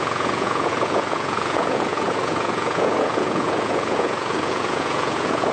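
A truck driving through shallow flood water: steady engine noise mixed with water rushing and splashing around the vehicle.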